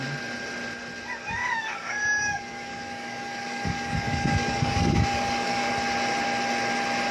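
A rooster crowing about one and a half seconds in, over a steady electrical hum. A cluster of low thumps follows around three and a half to four and a half seconds in.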